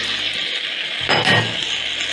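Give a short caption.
Sauce sizzling steadily in a non-stick frying pan as fried potato slices are tipped in from a bowl.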